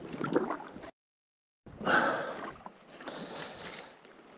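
Water splashing and sloshing as a foot breaks through grass tussocks into a water-filled hole at a boggy creek edge, with grass brushing past. About a second in the sound drops out completely for under a second, then a louder splash and swish comes back and fades.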